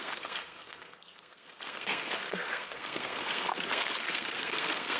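Dry leaf litter and twigs rustling and crackling with many small snaps as the undergrowth is pushed aside and disturbed, going quieter for a moment about a second in.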